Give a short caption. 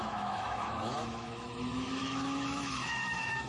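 Mazda FC RX-7's two-rotor rotary engine revving up and down while drifting, with tyres squealing and skidding, on an open differential.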